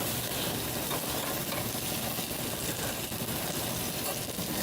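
Salmon fillets sizzling faintly on a small charcoal grill, with scattered light crackles and a brief tap about four seconds in.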